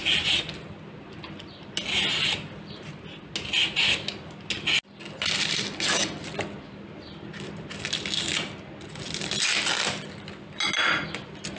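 Potato being peeled by hand: irregular scraping strokes of a vegetable peeler and a knife blade against the potato skin. Near the end, dry onion skin crackles as it is pulled off.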